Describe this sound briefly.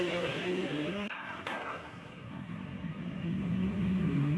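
Several track cars pass one after another through a tight corner, each engine note rising and falling as it brakes, downshifts and accelerates away. Tyres squeal as some cars slide through sideways.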